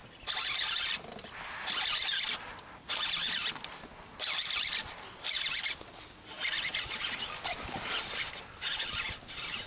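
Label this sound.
canoe paddle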